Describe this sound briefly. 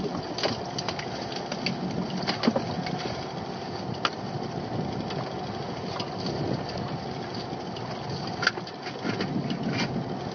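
A small fishing boat's engine running steadily at idle, with a handful of short knocks and clicks as a lobster pot is handled at the gunwale.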